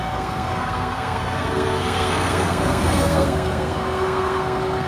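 Flatbed tow truck running with a steady hum, its winch pulling a pickup up the tilted bed. The noise swells a little in the middle.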